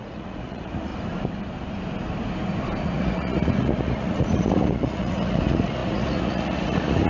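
Electric Translohr rubber-tyred guided tram approaching on its guide rail, a low rumble of running gear that grows steadily louder as it nears, with a few sharp knocks.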